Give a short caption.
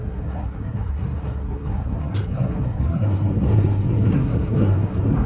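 Running noise of a Kintetsu 80000 series "Hinotori" limited-express train at speed, heard inside the passenger cabin: a steady low rumble with scattered short clicks from the wheels on the rails.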